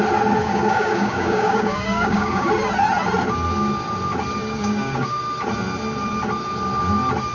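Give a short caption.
MPCNC Primo pen plotter's stepper motors whining as the marker head traces short strokes, the pitch changing from move to move with brief stops in between.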